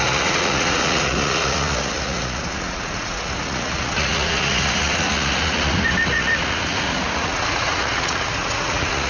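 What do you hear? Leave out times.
Highway traffic.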